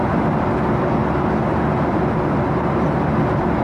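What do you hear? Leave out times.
Steady in-flight cabin noise of a Boeing 737-800: engine and airflow noise with a low, even hum.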